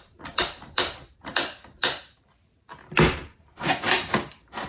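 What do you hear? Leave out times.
Sharp mechanical clicks, snaps and clunks from a Graflex RB Series B 4x5 large-format SLR camera as its parts are worked by hand, with a few heavier thuds.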